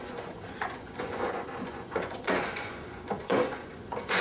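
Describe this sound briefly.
Wooden interior sash stops being pried and pulled off the side jambs of a wood window frame: a string of irregular knocks, clicks and scrapes of wood on wood.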